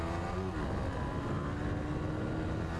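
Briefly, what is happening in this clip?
Yamaha R15 V3's 155 cc single-cylinder engine accelerating hard.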